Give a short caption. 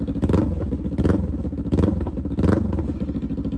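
Kawasaki Ninja 400 parallel-twin with a new aftermarket slip-on exhaust, louder than stock, firing up and idling steadily.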